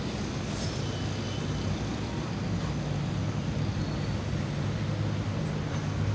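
Steady background rumble and hiss with a low hum, growing slightly louder near the end.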